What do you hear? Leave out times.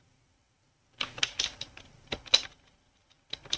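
Typing on a computer keyboard in short runs of keystrokes.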